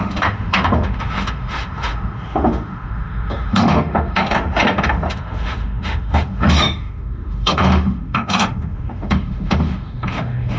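Hand tools working on an engine: irregular metallic clicks and knocks in quick strokes, with a few louder clanks about three and a half, six and a half and seven and a half seconds in.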